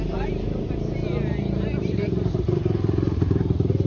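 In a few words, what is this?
car engine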